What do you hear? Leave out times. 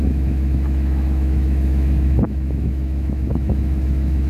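A motor running steadily.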